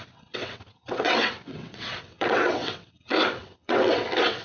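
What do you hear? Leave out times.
Spatula scraping along the pan as semolina is stirred while it dry-roasts.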